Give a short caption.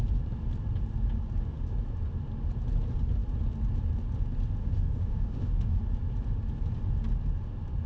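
Steady low rumble of a vehicle driving on a dirt road, heard from inside the cabin: engine and tyres on the unpaved surface.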